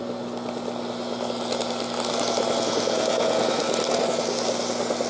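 N-gauge model train running along sectional track, its powered car giving a whirring, fast-rattling noise that grows louder to a peak about three and a half seconds in, then fades. The rattle is the abnormal noise from the powered car that the owner means to track down and fix.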